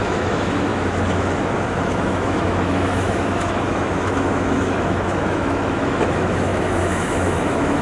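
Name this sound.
paving machinery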